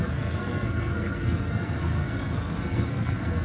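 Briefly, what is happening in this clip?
Steady low machine hum.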